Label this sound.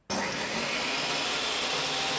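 table saw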